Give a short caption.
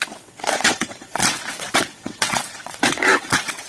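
Long-handled chisel (dodos) striking and cutting into oil palm frond bases: irregular sharp chops and knocks.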